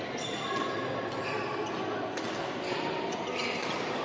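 Badminton rackets striking a shuttlecock in a doubles rally: several sharp cracks, the loudest near the end, over the murmur of a busy badminton hall with distant voices.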